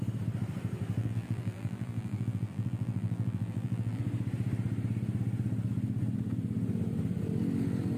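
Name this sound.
scooter engine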